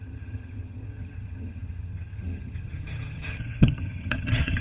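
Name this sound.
ATV engine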